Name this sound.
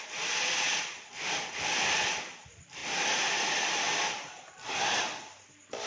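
hair dryer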